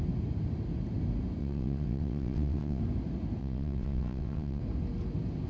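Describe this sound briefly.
Inside an airliner's cabin during landing: a steady low rumble of the jet engines and airflow.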